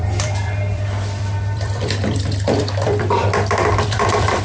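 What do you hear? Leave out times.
Washed rice and its water being tipped and shaken from a steel bowl into a pot of hot water for boiling.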